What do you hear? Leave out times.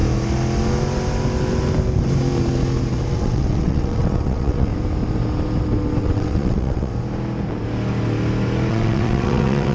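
Dirt track race car engine heard from inside the cockpit at racing speed, loud and continuous.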